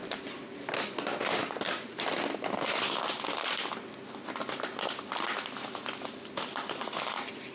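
Plastic bird-food pouch crinkling and rustling as it is handled, in irregular bursts of crackly noise.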